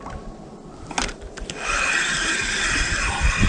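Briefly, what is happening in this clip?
Spinning reel being cranked to reel in a hooked fish.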